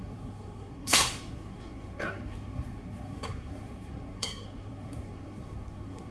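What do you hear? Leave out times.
A metal fork clinking against a glass bowl as noodle soup is stirred and mixed: about half a dozen separate clinks, some ringing briefly.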